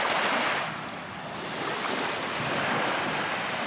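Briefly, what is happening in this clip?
Waves breaking on a beach.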